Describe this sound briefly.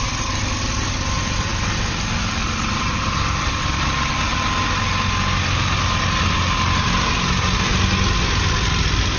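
Electric multiple unit pulling away: a steady rumble of wheels and running gear with a whine from its electric traction equipment.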